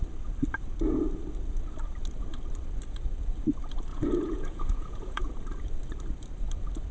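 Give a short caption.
Muffled underwater sound in the sea.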